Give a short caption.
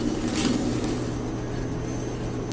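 Sizzling in a hot enamelled cast-iron rice pot.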